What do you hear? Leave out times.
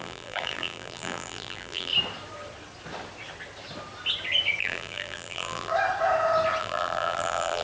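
Red-whiskered bulbuls giving short, high chirping calls scattered throughout.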